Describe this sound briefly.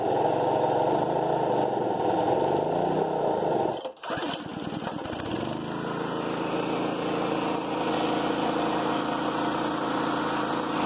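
Honda GX160 single-cylinder engine firing on the pull and running steadily, driving the Campbell Hausfeld compressor's pump as the tank pressure builds.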